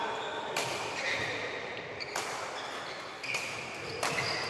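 Badminton doubles rally: rackets strike the shuttlecock four or five times, about a second apart, between short high squeaks of court shoes on the floor, echoing in a large sports hall.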